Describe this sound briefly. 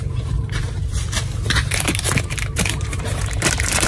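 Oyster mushrooms being pulled and torn off plastic grow bags by hand, with crinkling of the bag plastic and soft irregular tearing and rustling as the pickings go into a wicker basket.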